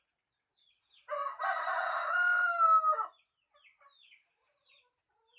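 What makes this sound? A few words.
rooster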